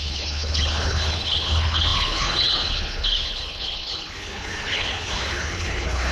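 Small birds chirping in short, high calls, about two a second, thinning out and fainter after the first few seconds, over a steady low rumble.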